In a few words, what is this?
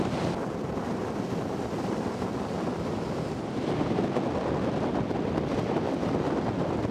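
wind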